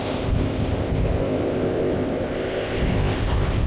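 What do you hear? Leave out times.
Surf breaking and washing up a pebble beach, swelling and falling as each wave comes in, with wind rumbling on the microphone.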